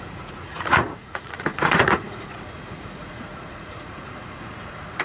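RV refrigerator doors being opened by hand: a sharp clunk about half a second in, then a quick run of clicks and rattles around one and a half seconds in.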